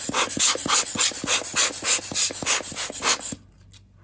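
Hand-squeezed rubber air blower puffing air in quick repeated bursts, about five a second, to blow dust off a camera's image sensor through the open lens mount. The puffs stop shortly before the end.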